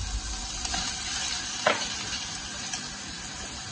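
Minced garlic sizzling in hot coconut oil with curry leaves and whole spices in a saucepan, a steady frying hiss. Two light clicks sound about one and two seconds in.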